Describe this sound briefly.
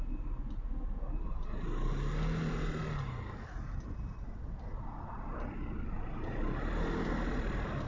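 Motorcycle engine idling steadily while stopped in traffic.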